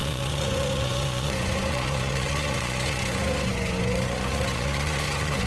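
Weedoo workboat's engine running steadily under the load of its hydraulic sickle-bar cutter, its pitch sagging briefly about three and a half seconds in and dipping sharply near the end as the cutter stalls on a branch too thick to cut and the hydraulic fluid goes through the relief block.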